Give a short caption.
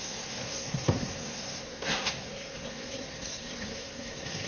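Kitchen faucet running into a stainless steel sink as a brass trumpet is rinsed under the stream, the water splashing over the instrument and into the sink.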